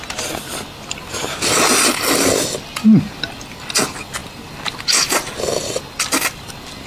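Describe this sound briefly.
People slurping glass noodles from bowls.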